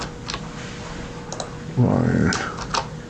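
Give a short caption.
Typing on a computer keyboard.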